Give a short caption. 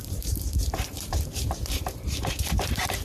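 A kitchen knife cutting raw beef into chunks on a wooden cutting board, with scattered soft cutting sounds and a few sharp taps of the blade on the board, over a steady low rumble.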